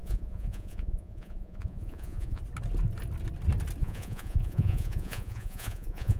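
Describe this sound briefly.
Car cabin noise while driving slowly over a rutted, muddy dirt road: a steady low rumble from the tyres and suspension.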